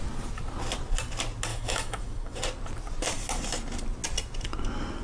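Radio Shack TRS-80 Quick Printer II electrostatic printer switched on and trying to print: a string of irregular sharp ticks over a low hum that stops after about four seconds.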